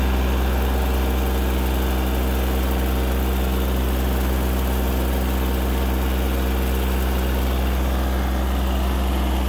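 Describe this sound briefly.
John Deere compact tractor engine running steadily while its red mower deck cuts tall grass.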